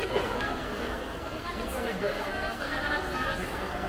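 Crowd of shoppers chattering, many voices overlapping into a steady hubbub.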